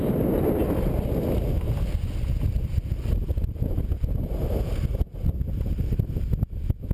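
Longboard wheels rumbling over asphalt while rolling, with wind buffeting the microphone. The rumble drops out briefly a few times in the second half.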